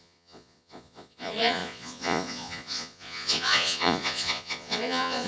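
Metal fork clinking and scraping on a ceramic plate, at first quietly on its own; from about a second in, loud voices join in over the clinking.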